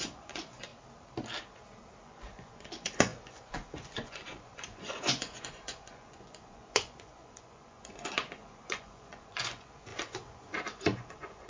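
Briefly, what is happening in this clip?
K'nex plastic rods and connectors clicking as they are snapped together and handled on a wooden table: many short, sharp clicks and taps at an irregular pace.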